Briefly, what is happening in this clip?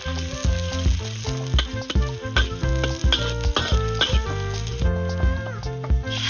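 Pork belly pieces and shallots sizzling and frying in hot oil in a large black wok, stirred with a metal ladle that scrapes and clicks against the pan.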